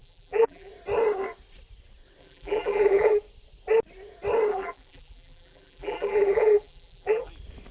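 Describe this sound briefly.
Asian elephant calf crying out in distress as it is hauled from a ditch by a rope.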